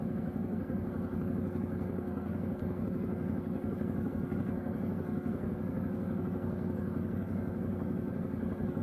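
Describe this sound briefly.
Motorcycle engine running steadily as the bike is ridden slowly over a rough, stony track.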